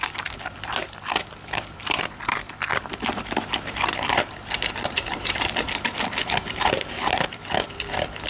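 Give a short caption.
A Labradoodle eating crunchy food from a stainless steel bowl: rapid, irregular crunching and chewing throughout.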